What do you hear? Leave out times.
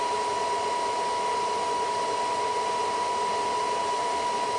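Handheld hair dryer blowing steadily with a high whine, heating a smartphone's glass back to soften its adhesive.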